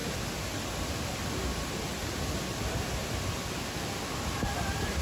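Steady rushing of a tall artificial waterfall pouring over rockwork, with a single short knock about four and a half seconds in.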